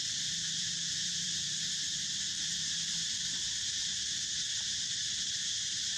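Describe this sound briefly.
A steady chorus of insects, a high continuous drone in several layered bands.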